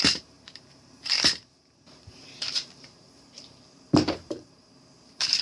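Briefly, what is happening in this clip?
Small plastic supplement bottles being flipped and landing on, or toppling off, a stack of bottles on a hardcover book and carpet.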